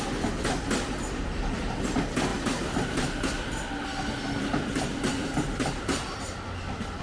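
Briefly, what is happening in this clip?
Electric commuter train running through the station.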